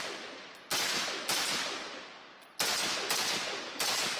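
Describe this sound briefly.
HM Defense HM15 Commander MB5 AR-15 in 5.56 NATO fired semi-automatically.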